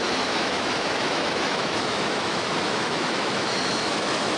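Steady rushing hiss of the Bhote Koshi river's whitewater rapids in the gorge below.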